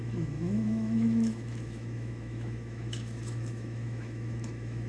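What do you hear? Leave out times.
A person eating rice and chicken by hand: scattered wet chewing and lip-smacking clicks over a steady low hum.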